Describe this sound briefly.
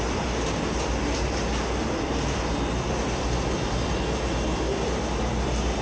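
Steady background machine hum with a rushing noise, unchanging throughout.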